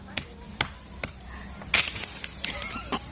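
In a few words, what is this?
knife chopping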